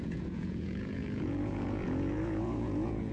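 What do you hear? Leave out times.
Onboard sound of an MX2 motocross bike's engine being ridden hard on a dirt track, the revs climbing and dropping again and again as the rider opens and closes the throttle through shifts and turns.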